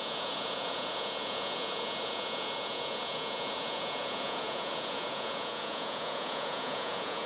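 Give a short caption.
Dassault Mirage fighters' SNECMA Atar turbojets running loud and steady at close range: a dense roar with a high whistling whine.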